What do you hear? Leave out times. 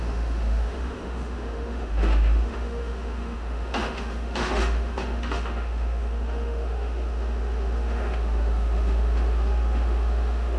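Hyundai R170W wheel excavator's diesel engine running under hydraulic load as the boom swings and the bucket digs into soil, with a steady low rumble.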